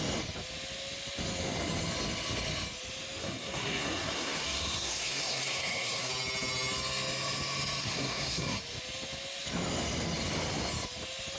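Handheld electric angle grinder grinding a steel bar in repeated passes. The motor's whine sags as the disc is pressed into the metal and rises again when it is eased off, with one longer pass in the middle.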